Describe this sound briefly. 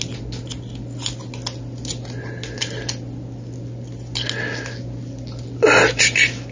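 Small handling noises as a circuit board is slid back into a small aluminium case: scattered light clicks and scrapes of metal.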